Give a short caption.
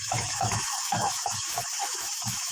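Diced tomatoes, garlic and tomato paste sizzling in a frying pan.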